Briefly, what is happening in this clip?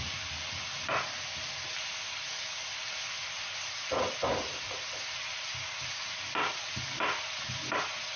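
Minced beef with garlic and onion frying in oil in a non-stick wok.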